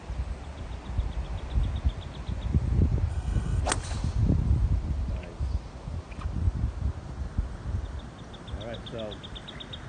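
A golf iron striking a ball once, a single sharp click about four seconds in, over low wind rumble on the microphone.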